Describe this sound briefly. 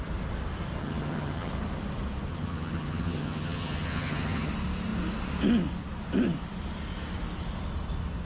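Steady road traffic: vehicles passing and engines running, a continuous low hum and rush.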